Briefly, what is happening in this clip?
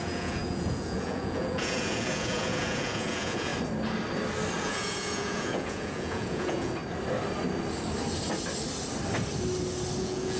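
Passenger train running on the rails, heard from an open carriage window: a steady rolling rumble and rattle of the wheels, with thin squeals of the wheels coming and going.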